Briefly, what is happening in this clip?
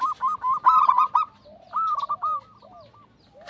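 Zebra dove (perkutut) singing: quick runs of short, high cooing notes, repeated in several phrases with brief pauses between.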